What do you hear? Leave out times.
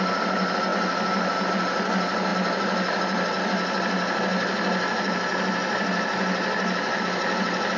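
Milling machine table power feed motor running steadily with a constant whine, driving the table along.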